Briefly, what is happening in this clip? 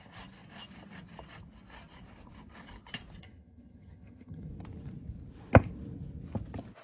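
Wood being worked by hand.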